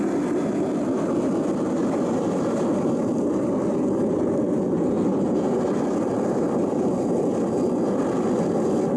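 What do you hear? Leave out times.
Homemade gas-fired melting furnace running, its burner fanned by a washer-dryer blower, giving a steady rushing noise.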